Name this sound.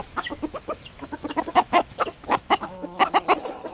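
chicken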